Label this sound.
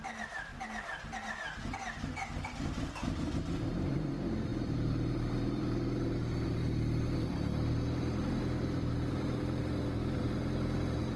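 car engine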